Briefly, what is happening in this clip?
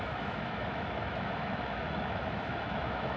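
Steady running noise of an E5 series Shinkansen travelling at speed through the Seikan Tunnel, heard inside the passenger car: an even, unbroken rumble of wheels, motors and air in the tunnel.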